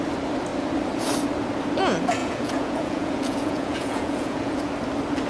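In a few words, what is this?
noodle slurping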